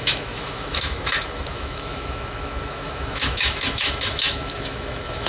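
Harbor Breeze Merrimack II ceiling fan running with a faint steady hum, under sharp light clicks: a few scattered ones, then a quick run of about six a little past halfway.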